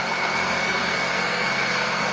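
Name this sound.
motorcycle engine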